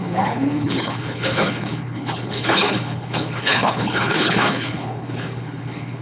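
Kitchen clatter: a run of clinks and knocks of dishes and utensils being handled, loudest about four seconds in, then dying away.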